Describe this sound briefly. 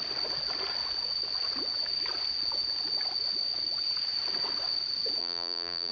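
Fish splashing and slapping at the surface of a pond as feed is thrown to them, irregular small splashes throughout. A steady high-pitched whine runs over them the whole time.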